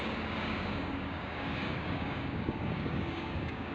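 Steady road and engine noise of a moving car, heard inside its cabin.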